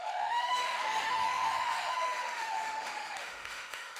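Audience clapping and cheering, with a long high whoop from several voices that rises, holds for about three seconds and fades as the clapping goes on.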